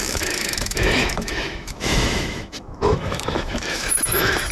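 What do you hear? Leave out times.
Mountain bike ridden down a rocky, rooty trail: tyres rolling and scrabbling over rock and dirt, with the chain and frame rattling and irregular knocks from the rough hits.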